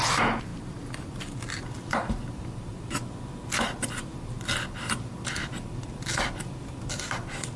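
A knife slicing through a green bell pepper and striking a wooden cutting board: a series of separate, unevenly spaced cuts, the loudest about half a second in.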